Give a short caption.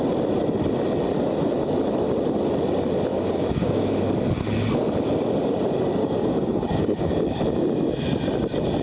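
Motorcycle riding at speed: steady wind rush over the microphone with the engine's low drone underneath, its pitch shifting a little now and then with the throttle.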